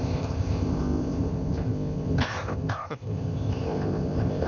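Motorcycle engines idling in a stalled crowd of bikes, the nearest being a straight-piped Honda Hornet's inline-four running steadily. About two and a half seconds in, a short loud rasping burst cuts through twice in quick succession.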